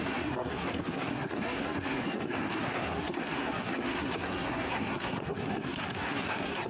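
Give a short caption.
Enclosed autorack freight cars rolling past on the rails: a steady rumble of steel wheels on track, dense with small clicks and clatter.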